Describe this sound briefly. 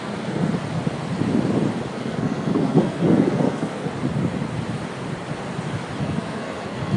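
Wind gusting across the microphone over the wash of breaking ocean surf.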